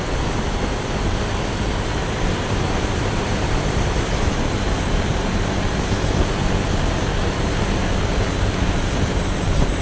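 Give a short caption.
Cagiva Navigator's V-twin engine running steadily at road speed under a heavy rush of wind on the microphone.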